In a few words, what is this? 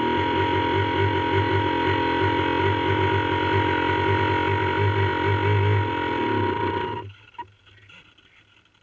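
boat motor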